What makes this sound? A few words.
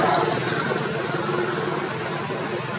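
vehicle engine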